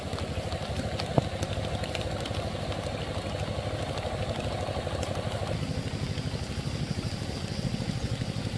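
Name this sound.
tractor engine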